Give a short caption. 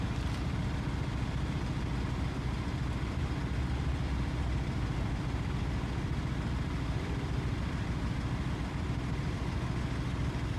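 A steady low engine rumble, holding unchanged throughout.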